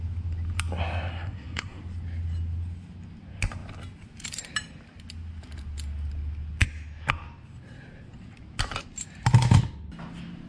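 Scattered sharp metallic clicks and clinks of mole grips working a steel shoe return spring onto the drum handbrake shoes of a Toyota Land Cruiser 40 series. The loudest cluster comes about nine and a half seconds in.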